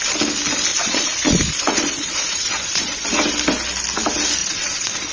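Wooden spatula stirring and scraping peanuts, roasted gram, green chillies and coconut pieces around a pan as they roast in a little oil, with a steady light sizzle.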